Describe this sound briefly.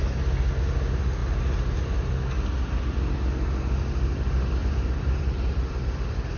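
Diesel engines of MAN heavy-haul prime-mover trucks running with a deep, steady rumble as their low-bed trailers go by.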